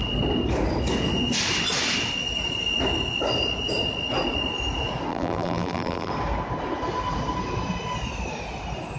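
New York City subway train running past along the platform. Its wheels knock over rail joints under a high, steady wheel squeal. The knocks thin out, the squeal stops about halfway through, and a rumble is left that slowly fades.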